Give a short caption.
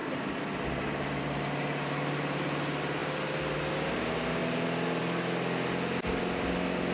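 A boat's newly rebuilt long-block engine running steadily under way.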